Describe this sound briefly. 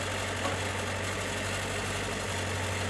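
Portable sawmill's engine running steadily at an even speed.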